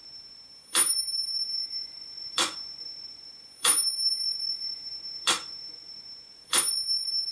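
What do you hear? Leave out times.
Black mechanical pyramid metronome ticking at 40 beats per minute.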